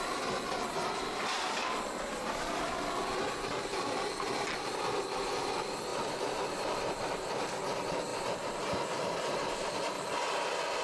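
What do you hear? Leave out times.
Handheld gas-canister torch burning with a steady rushing hiss, heating a knife's tang so it can be fitted into its wooden handle.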